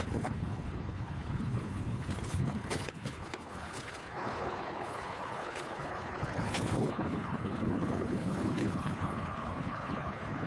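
BMX bikes rolling over rough pavement and gravel, a steady low rumble with scattered sharp clicks and knocks from the bikes.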